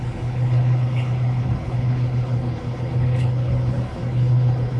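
A steady low hum that dips briefly a few times.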